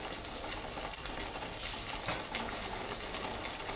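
A pot of paneer and pea curry bubbling on the heat: a steady hiss with faint scattered pops.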